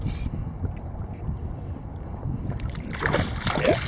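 Small waves lapping close to the microphone, with wind noise. From about three seconds in, a louder splashing burst as a hooked smallmouth bass thrashes at the surface.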